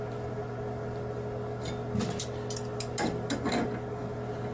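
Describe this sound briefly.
Scattered clicks and light metal knocks of pliers and fittings as the supply lines under a sink are loosened from the shutoff valves, over a steady hum.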